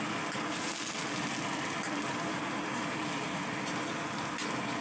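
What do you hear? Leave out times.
Chicken pieces frying in oil in a metal wok, with a metal spatula scraping and clinking against the pan as they are stirred and turned, over a steady low hum.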